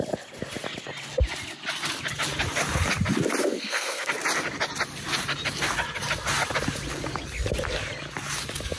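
An Australian Shepherd puppy panting faintly and scampering in the grass at a person's feet, with light rustling and two short soft knocks, one about a second in and one later on.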